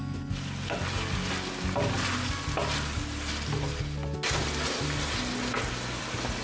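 Ground beef, onions and peppers sizzling in a wide saç tava while a wooden spoon stirs them. The spoon knocks against the pan a few times, the 'tantun' clatter said to give tantuni its name.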